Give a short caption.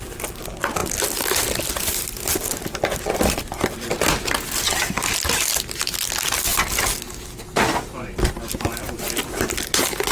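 Trading card boxes being unpacked: cardboard tearing and packs crinkling as they are handled, with irregular rips and knocks.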